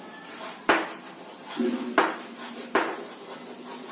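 Chalk tapping and scratching on a chalkboard as words are written: a handful of sharp taps about a second apart, each with a short scratchy trail.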